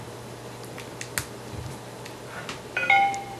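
A Windows PC's short two-note device-connect chime, about two and a half seconds in, as the USB cable is plugged into the Samsung Galaxy S in download mode and the computer recognises the phone. A few faint clicks come before it.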